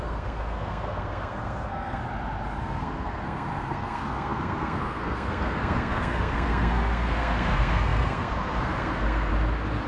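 Road traffic on a busy city street: a steady wash of car engine and tyre noise with a low rumble, swelling as vehicles go by about halfway through.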